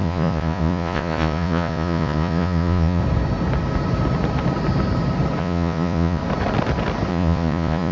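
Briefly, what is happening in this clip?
Helicopter in flight heard from inside the cabin: a steady, loud drone of rotor and engine with a steady high whine over it.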